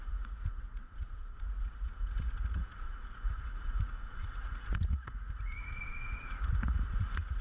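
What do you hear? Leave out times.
Downhill mountain bike rattling and knocking over roots and bumps on a dirt forest trail, heard from a helmet-mounted camera, with rushing wind on the microphone. Three short high squeals cut through.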